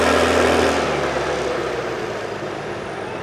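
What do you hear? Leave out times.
Case IH Puma 225 CVX tractor on rubber tracks, its six-cylinder diesel running under load while pulling a six-furrow plough through wet soil, the engine note wavering up and down.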